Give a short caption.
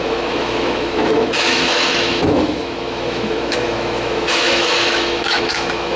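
Hand-tool and parts handling while a new engine oil level sensor is fitted from underneath.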